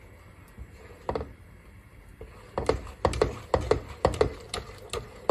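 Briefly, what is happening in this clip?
A coated wire whisk beating a thin cream mixture in a nonstick pot.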